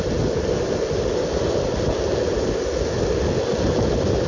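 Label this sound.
longboard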